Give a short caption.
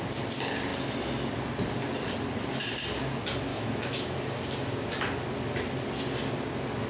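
Ferrets scrabbling and wrestling in a plastic bowl: claws scraping and the bowl and toys knocking in short scratchy bursts.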